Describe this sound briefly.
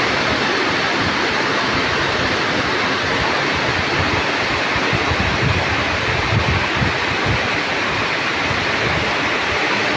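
Heavy rain falling steadily on a tropical forest canopy, a dense even hiss.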